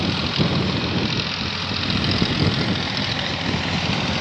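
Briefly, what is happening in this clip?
Heavy truck's diesel engine running steadily under load on a steep uphill climb.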